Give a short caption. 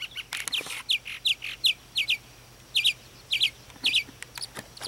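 Northern mockingbird singing.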